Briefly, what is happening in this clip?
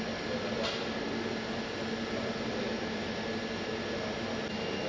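Steady hum of workshop machinery.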